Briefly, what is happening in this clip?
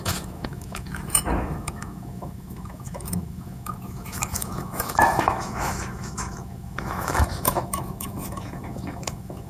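Small metal clicks and knocks from the parts of a Hardinge lathe cross slide being handled and turned over by hand.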